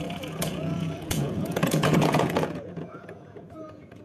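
Two Beyblade Burst spinning tops whirring and clashing in a plastic stadium, with sharp clicks as they strike each other. About two seconds in comes a loud clatter as one top bursts apart into its pieces, and the noise then drops away.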